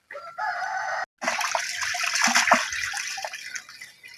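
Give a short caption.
Domestic chickens calling: a rooster crowing.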